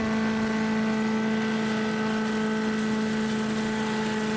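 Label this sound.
leaf vacuum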